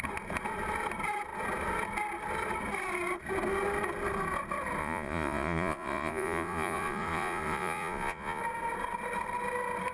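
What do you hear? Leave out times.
Traxxas Slash radio-controlled truck driving, heard from a camera mounted on the truck: the motor's whine rises and falls in pitch as it speeds up and slows, over steady tyre and road noise.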